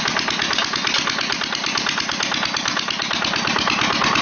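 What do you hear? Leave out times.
Small diesel engine running steadily with a rapid, even beat, belt-driving a water pump that forces water down the pipe to jet-drill a well.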